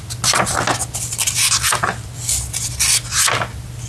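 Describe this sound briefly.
Comic book pages being turned and handled: a string of short, soft paper rustles and flicks at an irregular pace, over a faint steady hum.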